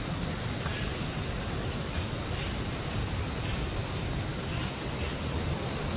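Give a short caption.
Steady outdoor ambience: an even low rush with a steady high-pitched hiss above it.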